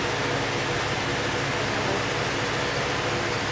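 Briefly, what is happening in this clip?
Steady hiss with a faint low hum, unchanging throughout, like a fan or air conditioner running.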